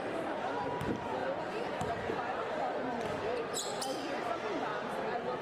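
A basketball bounced a few times on a hardwood gym floor as a free-throw shooter dribbles before his shot, over the chatter of voices in the gym.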